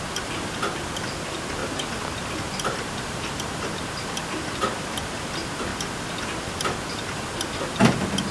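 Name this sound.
clock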